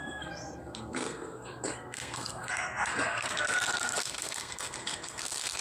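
A rooster crowing, mixed with the crinkling of a plastic snack wrapper being opened by hand.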